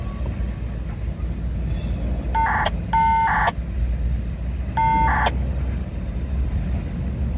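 A multi-chime horn, most likely a locomotive air horn, sounds three short blasts: two close together about two and a half seconds in, the third about two seconds later. A steady low rumble runs underneath.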